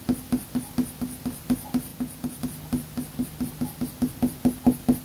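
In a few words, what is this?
coloured pencil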